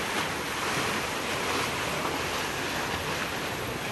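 Steady rushing of choppy canal water, stirred up by a passing canal passenger boat.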